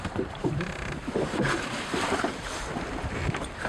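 Water slapping against the hull of a small open boat at sea, with wind on the microphone and scattered irregular knocks.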